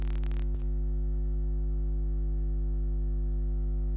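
Steady electrical mains hum with a stack of overtones. A short burst of hiss comes near the start, followed by a click just under a second in.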